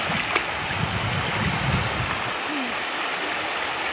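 Small waves washing onto a shallow beach: a steady hiss of surf.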